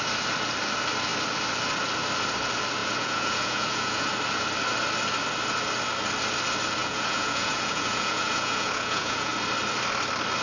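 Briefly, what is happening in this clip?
MIG welding arc on 3/8-inch steel plate, running steadily as the bead is laid along a flat groove joint.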